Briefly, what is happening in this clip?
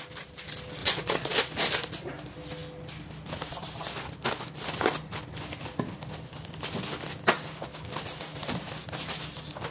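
Plastic cling film and a foil tray crinkling and crackling in irregular bursts as hands stretch the film and press it down around the tray.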